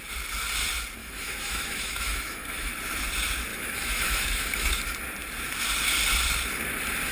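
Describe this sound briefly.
Wind rushing over a POV camera's microphone during a fast ski descent, with a low rumble and the hiss of skis running over groomed snow.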